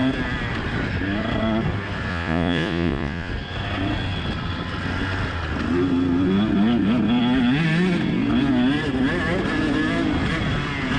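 KTM 150 SX two-stroke motocross bike engine revving up and down again and again as the bike is ridden round the track. The revs climb and drop in quick waves, with a longer, louder run about five and a half seconds in.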